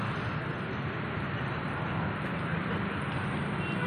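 Steady street noise: a continuous, even hum of road traffic with no distinct events.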